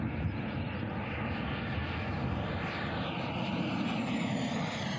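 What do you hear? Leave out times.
High-power electric ducted-fan RC model jet flying fast passes.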